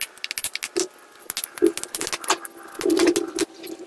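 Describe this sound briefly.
Silicone pop-it fidget toys being pressed, the bubbles popping in quick runs of soft clicks with short pauses between runs.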